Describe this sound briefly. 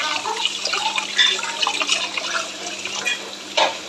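Kitchen tap running into a sink while glasses and a plastic bottle are rinsed by hand, with occasional clinks and knocks of the dishes against the sink.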